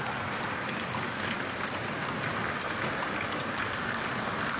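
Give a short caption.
Model freight train wagons rolling past on the layout's track: a steady rumble of small metal wheels on the rails with fine, rapid clicking.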